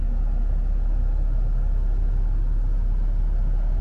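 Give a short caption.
Loud, steady low rumble on a car ferry's open upper deck, with wind buffeting the microphone.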